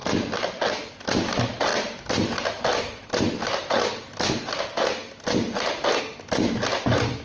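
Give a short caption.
Plastic clicking as foam darts are handled and loaded.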